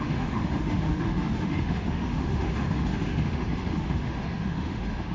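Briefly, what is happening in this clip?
Diesel freight locomotive and its train running, a loud, steady engine rumble mixed with the rattle of the wagons, with no let-up.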